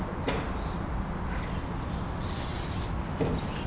leipzig alt-lindenau, gartenanlage die quecke, morgens um 8
gartenanlage die quecke frühs um 8. man hört vögel, handwerker in der ferne, zum schluss einen zug hinter der gartenanlage in richtung bahnhof lindenau fahrend.